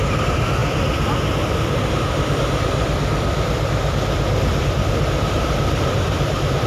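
A passenger ship under way: the steady low rumble of its engine with the rush of the churning wake, and a thin steady tone running above it.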